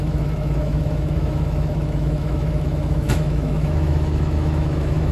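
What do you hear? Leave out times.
Scania L94UB city bus's DC9 five-cylinder diesel idling steadily, heard from inside the passenger cabin while the bus stands still.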